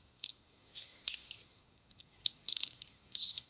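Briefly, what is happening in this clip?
Plastic pin-header strips being pushed by hand onto an Arduino Nano's header pins: faint scattered clicks and short scratchy rustles.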